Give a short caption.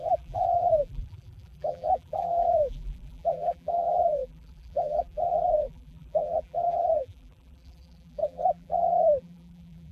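Spotted dove cooing.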